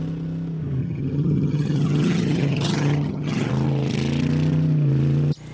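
Cruiser motorcycle engine running and revving, its pitch dipping and climbing again several times, then cutting off abruptly near the end.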